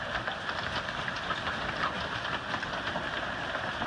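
Hail falling hard onto the ground and nearby surfaces: a dense, steady patter of countless small impacts.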